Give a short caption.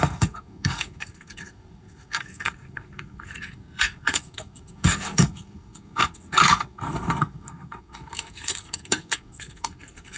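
3D-printed plastic parts being handled on a tabletop: scattered clicks, taps and short scrapes as pieces are fitted together, slid apart and set down.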